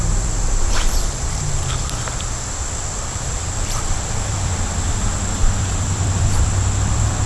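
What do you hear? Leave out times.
Insects trilling steadily in one high, even tone over a low rumble.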